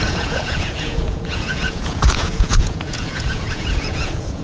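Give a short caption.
Fishing tackle being handled close to a body-mounted camera: rustling and small clicks of pliers and a reel.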